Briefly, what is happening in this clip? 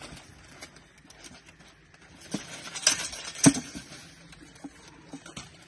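Sword blows striking shields and plate armour in an armoured sparring bout, heard as sharp knocks and clanks.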